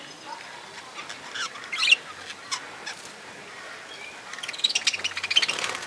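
A flock of budgerigars chirping and chattering, with a sharp squawk a little after one and a half seconds in and a busier run of rapid chattering notes around four and a half to five and a half seconds in.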